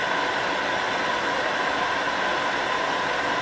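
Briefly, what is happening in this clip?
Steady whirring hiss with a constant high whine, from electric workshop machinery running. It keeps an even level throughout.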